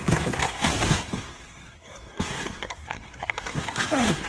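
Black plastic garbage bags rustling and crinkling as they are handled and pulled about, with irregular crackles and knocks.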